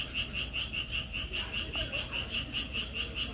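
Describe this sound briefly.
A steady chorus of a calling animal.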